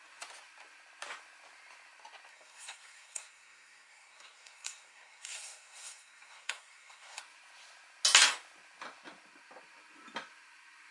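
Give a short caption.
Small sharp clicks and taps from small craft magnets and a hand tool being handled on card.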